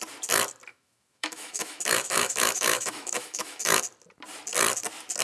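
Water running and splashing as freshly zinc-plated washers are rinsed after plating. It comes in uneven spurts, with a short break about half a second in.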